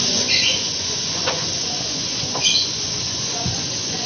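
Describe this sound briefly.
Pressure cooker on a parabolic solar cooker hissing steam steadily from its lid valve, its contents come to the boil.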